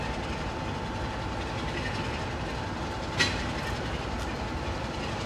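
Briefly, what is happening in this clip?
Locomotive running in the distance.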